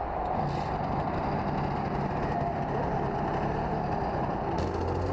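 Simson moped 50 cc single-cylinder two-stroke engines running steadily. Near the end one engine's pitch starts rising and falling as it is revved.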